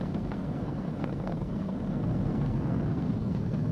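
Steady low rumble of the Falcon 9's nine Merlin 1D first-stage engines during ascent, throttled down for the period of maximum dynamic pressure.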